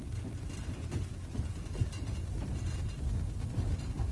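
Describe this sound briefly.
Steady low rumble with faint light knocks scattered through it.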